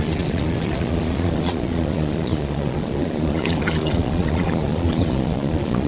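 Steady rushing noise of wind on the microphone and moving water, with a few faint clicks and short high chirps scattered through.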